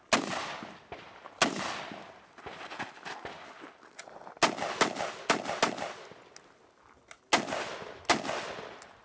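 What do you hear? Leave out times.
About ten shots from an AR-15-style semi-automatic rifle, some fired singly and some in a quick run of four or five.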